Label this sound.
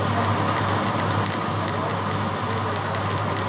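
lathe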